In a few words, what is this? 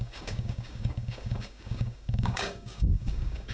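footsteps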